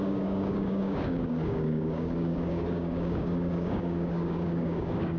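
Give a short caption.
Sea-Doo jet ski engine running steadily under way, over a rush of noise.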